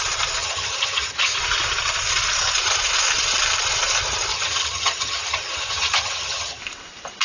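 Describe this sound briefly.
Hand scrubbing of a steel saw blade with an abrasive pad, a steady rasping hiss.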